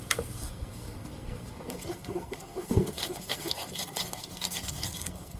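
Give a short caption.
A rooster crows.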